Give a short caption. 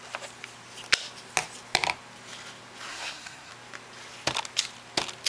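Paper and craft supplies handled on a tabletop.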